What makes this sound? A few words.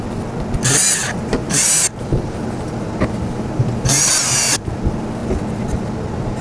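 cordless drill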